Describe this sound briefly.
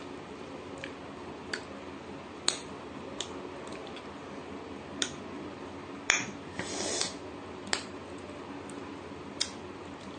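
Close-up eating sounds: sharp wet mouth clicks and smacks while chewing, with a few longer crunchy bursts of crisp papad being bitten, and fingers working rice on a steel plate, over a steady low room hum.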